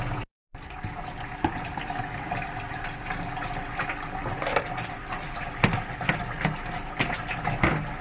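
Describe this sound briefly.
Hands mixing and kneading freshly oiled pizza dough in a plastic bowl over a steady hiss.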